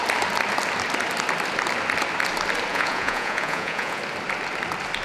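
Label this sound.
applause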